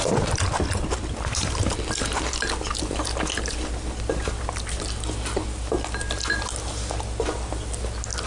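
Eating utensils clicking and clinking against dishes, a scatter of small sharp clicks over a steady low hum.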